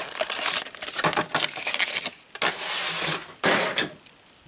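A plastic blister pack and its cardboard backing card crinkle and tear as a small die-cast toy car is pulled out. The rustling comes in irregular bursts with a few sharp clicks, and the loudest click comes a little after three seconds in.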